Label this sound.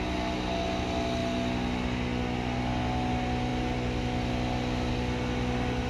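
washing machine motor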